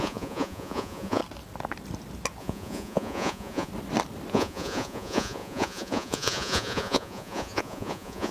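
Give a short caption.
Close-miked biting and chewing of shaved ice heavily coated in purple sweet potato powder: dense, irregular crunching, bite after bite.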